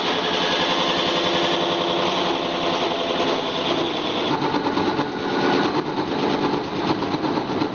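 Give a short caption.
Big lathe turning a hard-steel workpiece, its steady-rest support roller bearing failing. A steady machine whine with many tones runs first.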